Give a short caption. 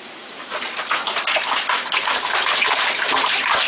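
A cat's paw splashing and slapping in a sink of soapy dishwater.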